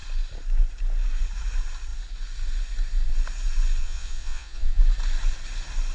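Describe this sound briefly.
Wind buffeting the camera's microphone while skiing downhill, with the hiss and scrape of skis carving over snow.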